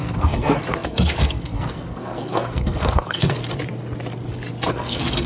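Wooden OSB crate lid being lifted off and moved aside: scattered knocks and scrapes of the board, with footsteps crunching on gravel.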